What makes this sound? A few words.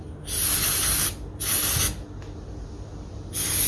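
aerosol spray can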